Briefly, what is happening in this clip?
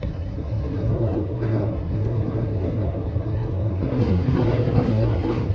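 Electric commuter train running along the line, heard from on board.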